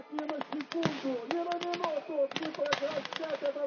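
Battle-reenactment gunfire: blank rifle and machine-gun shots and pyrotechnic blasts, sharp irregular cracks coming several times a second. A voice calls out over the shooting.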